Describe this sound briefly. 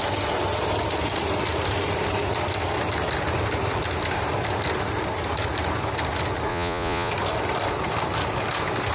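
LGB garden-scale model train rolling past on brass track.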